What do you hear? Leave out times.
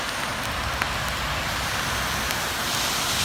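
Outdoor background noise: wind rumbling on the microphone over a steady hiss of road traffic, with no distinct events.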